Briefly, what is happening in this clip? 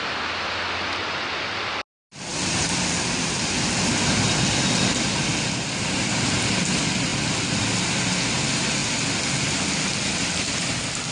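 Floodwater rushing through a city street: a loud, steady rush of water.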